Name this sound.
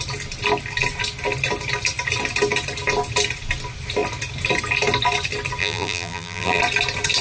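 bath water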